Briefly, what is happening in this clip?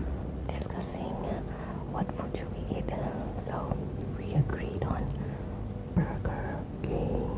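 A woman whispering softly throughout, with a few short, sharp clicks scattered through it.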